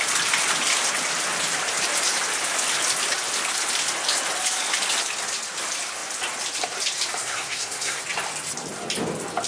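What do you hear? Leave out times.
Steady rain falling, slowly easing.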